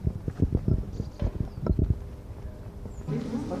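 Hard footsteps on stone paving: a run of sharp, irregular knocks over the first two seconds, like boots walking on cobbles.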